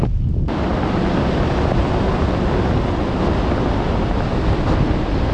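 Wind rushing over the microphone during a parachute descent: a steady, noisy hiss that suddenly turns brighter and fuller about half a second in.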